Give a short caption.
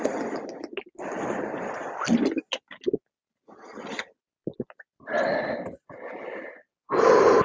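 A man breathing heavily, catching his breath after exertion: a series of long, noisy breaths in and out with short pauses between them.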